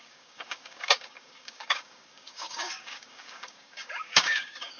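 Heavy knife chopping pork on a wooden board: a few sharp chops over the few seconds, the loudest near the end, with lighter knocks between them.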